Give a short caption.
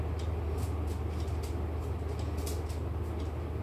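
Steady low hum of shop ambience.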